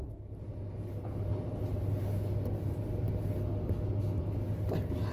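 Steady low background hum with a fainter higher tone over it, and one short click about five seconds in.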